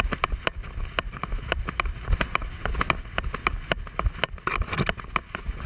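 Dog-mounted action camera jostling as the dog moves over rough desert ground. Rapid, irregular knocks and clicks sound over a low wind rumble on the microphone. About five seconds in there is a brief scratchy rush as shrub branches brush past the camera.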